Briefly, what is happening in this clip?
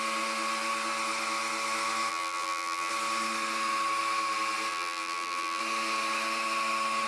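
Air-powered random orbital sander running on a sealer-coated wood surface: a steady high whine over a hiss of air.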